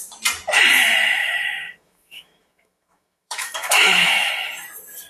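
A man's forceful, breathy exhalations through clenched teeth, each ending in a grunt that falls in pitch, while straining through a heavy set on a leg extension machine. Two such breaths, one at the start and another about three seconds in.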